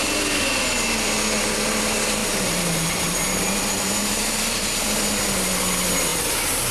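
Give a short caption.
Super Stock pulling tractor's engine running hard under load as it drags the weight sled.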